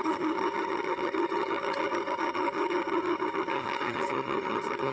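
Homemade electric model helicopter with wood-clad rotor blades running, its motor spinning the main rotor in a steady whirr with a fast, even chop. The rotor is pushing a strong draught of air, but the machine is unfinished and not yet flying.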